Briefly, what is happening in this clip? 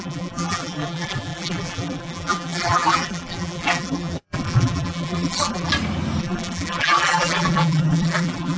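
Lemongrass stalks and herbs being washed by hand in a stainless steel bowl of water: splashing, dripping and sloshing, with water scooped and poured from a plastic dipper.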